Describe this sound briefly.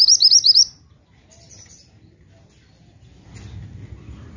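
Minivet calling.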